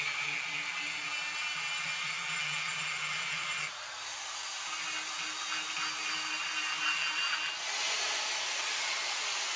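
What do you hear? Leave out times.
Angle grinder fitted with a wire cup brush running against a hot H13 steel tool clamped in a vise.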